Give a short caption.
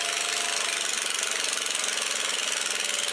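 Modified John Deere garden tractor engine running hard under load while it pulls a weight-transfer sled. The sound is loud and steady.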